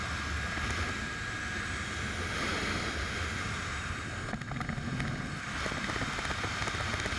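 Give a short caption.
Zipline trolley running down a long steel cable.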